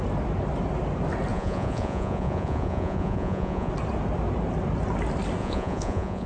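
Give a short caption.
Pool water sloshing and lapping around a person wading sideways, with small splashes and drips from arms sweeping through the surface, over a steady low rumble.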